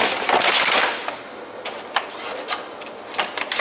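Large blueprint sheets rustling and crinkling as a page of the plans is turned: a long rustle about half a second to a second in, a few short crackles, then a cluster of sharp crackles near the end.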